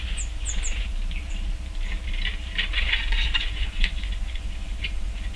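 Woodpeckers clinging to and pecking at a wire-cage suet feeder: scratchy taps and clicks, densest in the middle, over a steady low electrical hum. Three quick high chirps come about half a second in.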